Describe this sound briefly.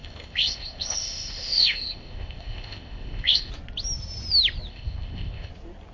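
Shepherd's whistle commands to a working sheepdog, directing it as it brings the sheep.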